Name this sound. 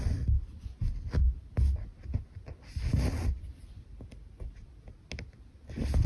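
needle and thread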